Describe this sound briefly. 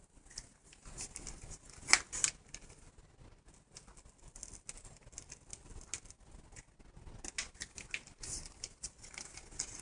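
Plastic piping bag crinkling and rustling in the hands as icing is squeezed out onto cupcakes, faint and irregular.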